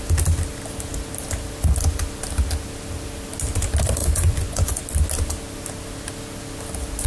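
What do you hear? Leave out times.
Typing on a computer keyboard: quick runs of keystrokes in four or five bursts with short pauses between, over a faint steady hum.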